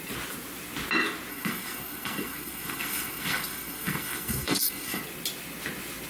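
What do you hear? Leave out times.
Serving utensil knocking and scraping on a ceramic dinner plate as food is dished onto it: a few sharp clinks.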